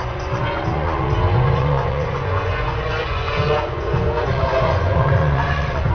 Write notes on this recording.
british motorcycle grand prix 2022 ... moto grand prix free practice three ... dpa 4060s on t bar on tripod to zoom f6 ... plus the disco ...